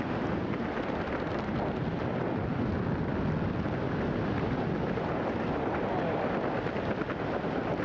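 Freefall wind rushing over the camera's microphone during a tandem skydive: a loud, steady rush of noise.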